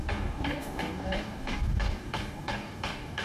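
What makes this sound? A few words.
ticking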